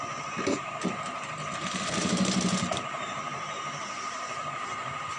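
Industrial sewing machine stitching a short seam through satin fabric, running for about a second about one and a half seconds in, with a couple of light clicks before it and a steady high hum throughout.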